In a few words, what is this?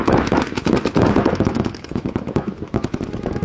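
paintball marker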